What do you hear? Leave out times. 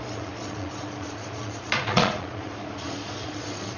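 Handling sounds of pattern drafting: a plastic ruler and marker knocking and rubbing on paper over a wooden table, with a few sharp knocks.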